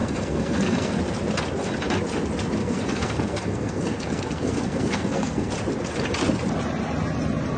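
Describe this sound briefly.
Cassava-root processing machinery running, a steady rumble with a dense clatter of clicks and knocks as the roots tumble through a paddle washer and shaker sieve.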